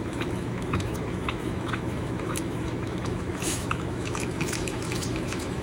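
Shiba Inu chewing dry kibble eaten from a hand: a quick, irregular run of small crunches over a faint, steady low hum.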